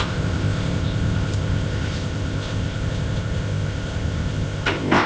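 Steady mechanical hum with a faint high whine. Near the end come two short scraping noises.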